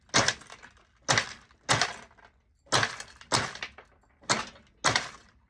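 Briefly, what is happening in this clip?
Glass cane being chopped into murrini slices on a chopping machine.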